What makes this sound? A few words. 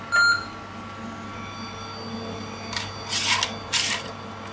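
floppy disk drive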